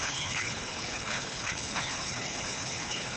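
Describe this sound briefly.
Wood fire crackling, with scattered sharp pops over a steady hiss.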